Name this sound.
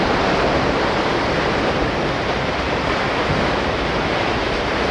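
sea waves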